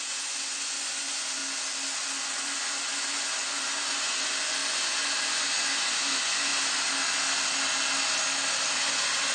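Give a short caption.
Mitsubishi 110H1 wire EDM machine's dielectric-water pump motors and chiller running during a cut.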